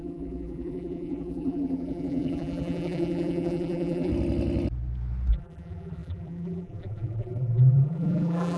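Ford Mustang engine running steadily, then, after an abrupt break about halfway, the car pulling away with the engine note climbing and getting louder under acceleration.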